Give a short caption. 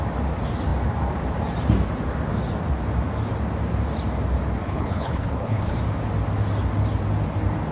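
City street ambience: a steady rumble of road traffic.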